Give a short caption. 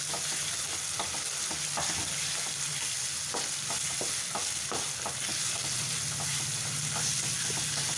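Marinated chicken pieces sizzling in hot oil in a nonstick pan, with a wooden spatula stirring them and knocking and scraping against the pan in many short clicks.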